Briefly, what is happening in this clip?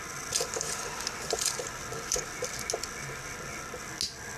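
Small clicks and clinks of a stainless steel watch bracelet being handled and its folding clasp worked on a wrist.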